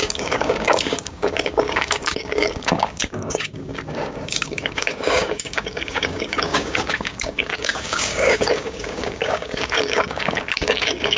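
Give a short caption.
Close-miked eating sounds from one person: chewing fried luncheon meat dipped in cheese sauce, and sucking up and chewing creamy alfredo spaghetti.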